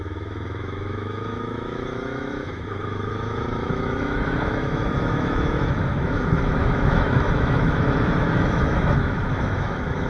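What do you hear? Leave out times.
Yamaha YZF-R3 321 cc parallel-twin engine running while the motorcycle is ridden.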